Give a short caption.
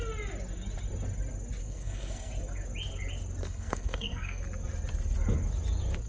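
Rural outdoor ambience.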